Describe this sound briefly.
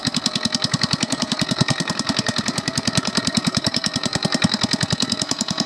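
Old 12-horsepower single-cylinder diesel engine running steadily under load while driving an irrigation water pump, with a fast, even knock from its firing strokes.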